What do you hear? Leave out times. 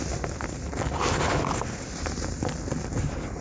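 Pure cement blocks crumbled by hand into a plastic tub: gritty crunching and crackling as the chunks break.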